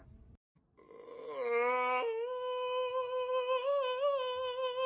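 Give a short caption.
Dogs yipping and yelping in short sharp bursts with scuffling.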